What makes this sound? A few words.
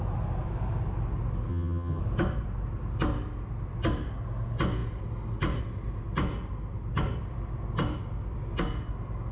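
hammer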